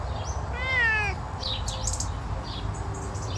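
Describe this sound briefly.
Savannah cat meowing.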